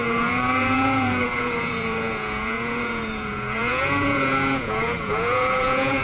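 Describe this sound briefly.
Two-stroke engine of a Ski-Doo Summit XP 174 snowmobile under throttle in deep snow, its pitch rising and falling repeatedly as the rider works the throttle.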